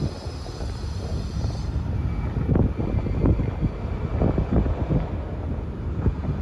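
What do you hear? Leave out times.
Low steady outdoor rumble with wind buffeting the microphone in irregular gusts.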